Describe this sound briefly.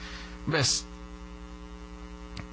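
Steady electrical mains hum in the recording, a buzz with evenly spaced overtones, heard in the pauses of a man's speech.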